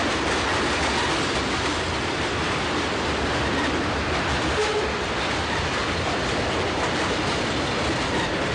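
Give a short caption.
Freight cars rolling past at close range, steel wheels clicking over the rail joints in a steady clatter.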